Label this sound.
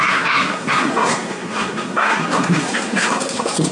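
dog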